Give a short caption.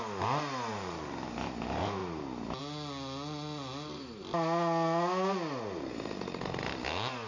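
Gas chainsaw revved up and down again and again.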